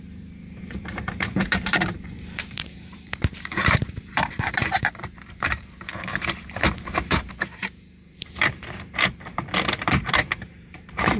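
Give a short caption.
Hand ratchet and socket clicking as a bolt is driven back into a dashboard trim bracket.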